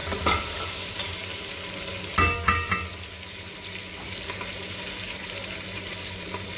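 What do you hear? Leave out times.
Boiled mutton pieces frying in hot oil with browned onions in an aluminium pot, sizzling steadily as the meat is browned until it turns red.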